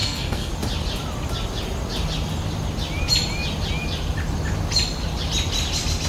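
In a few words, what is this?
birds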